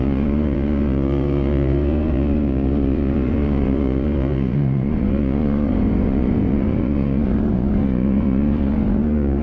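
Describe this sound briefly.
Snowmobile engine running steadily under load. Its pitch dips and climbs back briefly a few times as the throttle changes.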